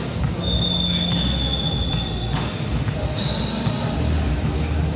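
Basketball bouncing on a sports-hall floor, a scatter of short knocks. A steady high-pitched tone lasts nearly two seconds starting about half a second in, and a shorter one comes a little past the middle.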